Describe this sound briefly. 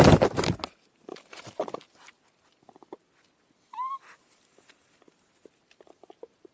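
Outdoor recording.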